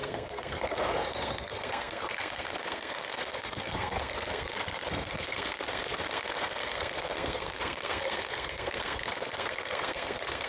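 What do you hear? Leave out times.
Fireworks going off in a dense, unbroken crackle, with a few louder bangs scattered through it.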